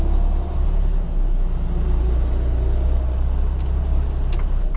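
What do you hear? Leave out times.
Low steady rumble of a semi truck's diesel engine and road noise inside the cab while driving.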